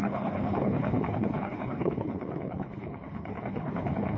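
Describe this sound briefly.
Komatsu D65PX crawler dozer's diesel engine running loud and steady under load as it pushes earth, with the rapid clatter of its steel tracks.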